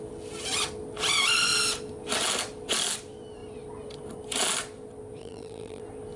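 Cordless drill driving screws in five short trigger bursts, the longest about half a second in. The motor whirs up in pitch during the bursts and winds down after some of them.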